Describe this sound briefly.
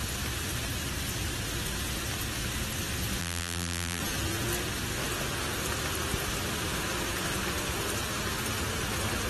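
Steady rain falling, an even hiss.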